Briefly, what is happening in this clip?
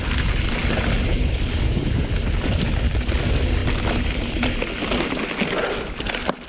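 Mountain bike rolling over a rocky dirt singletrack: tyres crunching on gravel.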